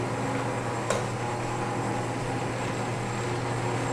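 Steady machine hum in a metal-lathe shop, with a single sharp metallic click about a second in as tool holders are handled on the lathe's quick-change tool post, changing over to a parting tool.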